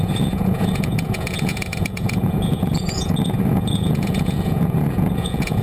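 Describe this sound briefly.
Off-road vehicle's engine running steadily while driving along a rough dirt trail, loud and close.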